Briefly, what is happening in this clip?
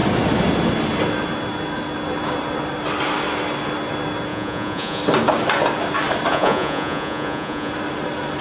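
Hot-forging shop machinery running loudly.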